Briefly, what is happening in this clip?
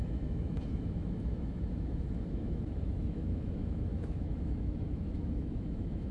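Steady, deep cabin noise of a jet airliner on final approach, with engines and rushing air heard from inside at the window seat. It stays unchanged throughout.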